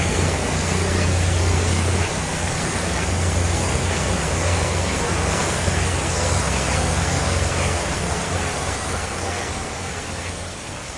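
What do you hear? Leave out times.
KiYa 95 track-inspection diesel railcar's engine running with a low hum as it pulls away, fading steadily. Insects chirp in a high, even pulse throughout.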